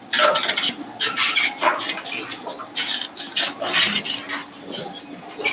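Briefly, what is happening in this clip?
Irregular clinks and rattles of small hard items being pushed around while a drawer is rummaged through in search of a camera remote control.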